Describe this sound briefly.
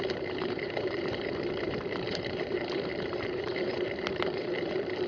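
Mountain bike rolling over a bumpy grass and dirt track, heard through a camera mounted on the bike: a steady rumble of tyres and riding noise with frequent small clicks and rattles from the bumps.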